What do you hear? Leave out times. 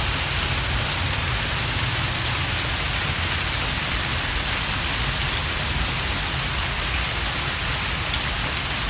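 Heavy thunderstorm rain falling steadily on the street and surroundings: a constant hiss of rain, with a steady low rumble underneath.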